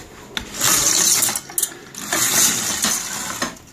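Zebra roller blind being raised by its control chain: the chain and clutch mechanism rattle and click in two long pulls as the fabric winds up into the cassette box.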